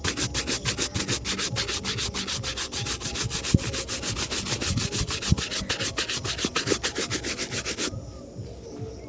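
Bristle shoe brush rubbed rapidly back and forth over a leather shoe, about six strokes a second, buffing in the polish. There are a couple of sharper taps along the way, and the brushing stops about seven and a half seconds in.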